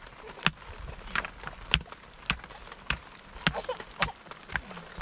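A run of sharp knocks or taps, fairly regular at just under two a second.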